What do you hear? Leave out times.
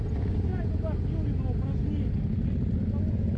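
Motorcycle engines idling steadily close by, with faint voices in the background.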